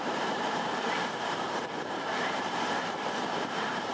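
Diesel-hauled train drawing away, with the Class 50 locomotive 50007 on the rear; a steady, even rumble of engine and wheels.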